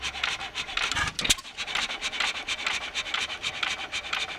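4 hp York hit-and-miss gas engine running, its valve gear and igniter clattering in a fast, even clicking about eight times a second, with one heavier thump about one and a half seconds in.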